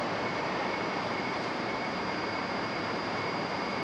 Joys Entry, Belfast, UK - The Entries
Recording of a nearby generator producing a constant electrical hum, birds flying above, and voices resonating within the alleyway.
27 March 2021, ~17:00